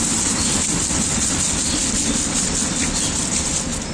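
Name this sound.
cat drinking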